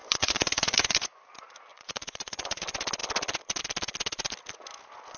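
Hand ratchet clicking rapidly, about ten clicks a second, in several runs with short pauses, as it drives screws into a mower engine's shroud.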